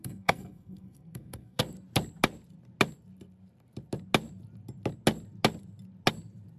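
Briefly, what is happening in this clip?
Blade chopping food on a wooden cutting board: sharp single chops in irregular runs with short pauses.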